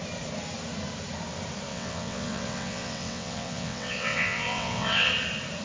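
Bumper cars running on a dodgem floor, a steady rumble of the cars rolling with the hum of their electric drive. From about three and a half seconds in, high-pitched voices call out over it.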